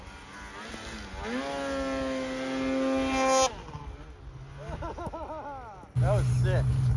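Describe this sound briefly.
Two-stroke mountain snowmobile engines revving in deep powder, the pitch climbing and falling again and again with the throttle.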